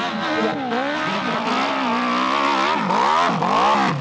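Dirt bike engine revving up and down on a steep hill climb, the pitch swinging with the throttle. About three seconds in, the revs rise and fall faster and sharper as the bike struggles up the steepest part of the slope.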